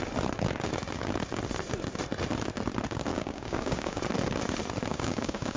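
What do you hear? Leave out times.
Ground fountain firework from a Lesli assortment burning, spraying sparks with a dense, rapid crackle over a hiss.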